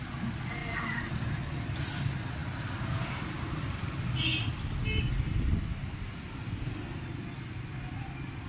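Road traffic noise: a steady low rumble of passing vehicles, with short hissing sounds about two and four and a half seconds in.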